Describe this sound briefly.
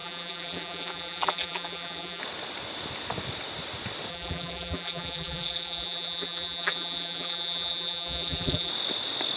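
Meadow insects singing in a steady chorus of several high-pitched layers, one of them pulsing rapidly.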